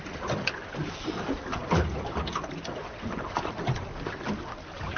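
Wind buffeting the microphone and choppy water slapping against a small aluminium boat's hull, with irregular knocks as the boat bounces in the chop.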